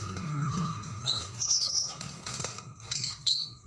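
Young lovebirds giving short, high squeaky calls while one is taken out of its wire cage by hand, with clicks and rattles from the cage. There is a cluster of squeaks about a second in and more near the end.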